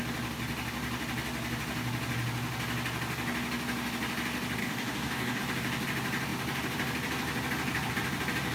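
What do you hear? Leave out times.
Mabe top-load washing machine running, a steady motor hum with a few low tones.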